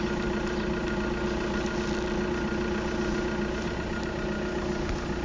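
Vehicle engine idling steadily.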